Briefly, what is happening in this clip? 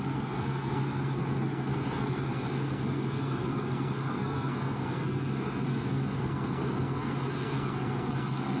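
Deutz-Fahr Topliner 4065 HTS combine harvester running steadily under load while cutting and threshing spring barley, its engine and threshing gear giving a steady low hum.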